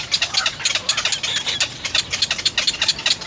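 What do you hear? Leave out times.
Little egret nestlings giving a continuous rapid ticking, rattling chatter.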